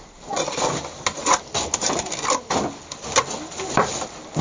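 Trowel scraping clay mortar out of a bucket and spreading it onto a brick, with scattered sharp clicks and taps of the metal blade against brick and bucket.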